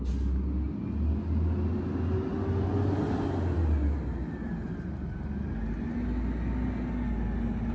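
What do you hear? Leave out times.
Automated side-loader garbage truck running, its engine revving up and down in long swells to drive the hydraulic arm as it lifts and dumps a cart, with a few sharp clanks and the hiss of air brakes.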